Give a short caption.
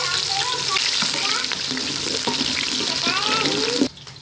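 Chopped onions sizzling loudly in hot oil in an aluminium pot while being stirred with a wooden spatula.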